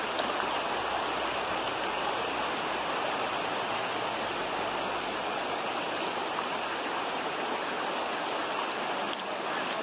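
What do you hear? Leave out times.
Shallow river running over a rocky bed, a steady rushing of water.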